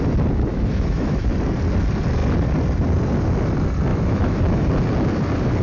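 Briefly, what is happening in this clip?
Wind rushing and buffeting over the microphone of a motorcycle moving at speed, with the bike's engine and road noise underneath.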